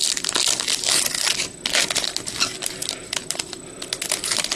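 Foil wrapper of a 2024 Bowman baseball hobby card pack being torn open and crinkled by hand. The crackling is busiest between about a half and two seconds in.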